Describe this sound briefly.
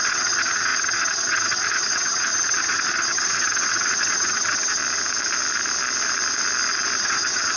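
Steady cabin noise of an RV-9A light aircraft in cruise flight: engine, propeller and airflow blend into an even, unchanging hiss.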